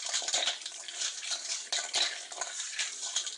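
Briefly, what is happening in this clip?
Wet stones clattering and knocking against a stainless steel colander as they are rubbed and turned by hand under a running kitchen tap, with the water splashing through.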